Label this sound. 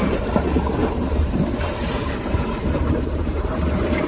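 ambient noise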